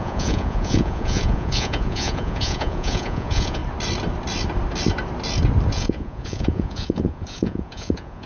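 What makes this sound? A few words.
ratchet wrench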